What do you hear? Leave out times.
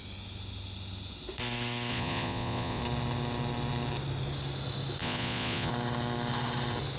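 TIG welding arc on mild-steel tubing.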